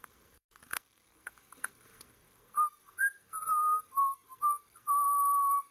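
A person whistling a wandering tune, starting about two and a half seconds in: a run of short notes and held notes, then a long slide down in pitch near the end. A soft click comes about half a second in.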